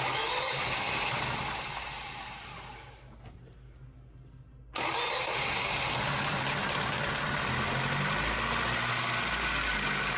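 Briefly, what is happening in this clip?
Ford Focus 1.6 L four-cylinder petrol engine starting for the first time after an engine replacement.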